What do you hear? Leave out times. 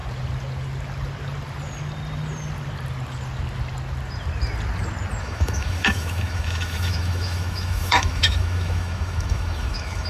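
Shallow creek water trickling over stones.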